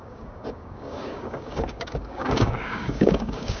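Third-row seat of a Toyota Sienna minivan being folded down by hand: a few latch clicks about halfway through, then soft thumps and rustling as the seat moves.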